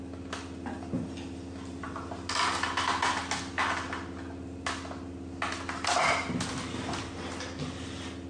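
Kitchen utensils clinking and scraping against dishes in a few short bursts during stirring, over a steady low hum.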